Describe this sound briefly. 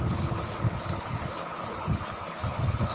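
Hands mixing chicken pieces with yogurt, spices and oil in a bowl: irregular soft, wet squelching and thudding.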